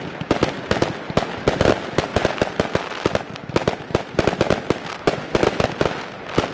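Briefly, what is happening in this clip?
Fireworks barrage.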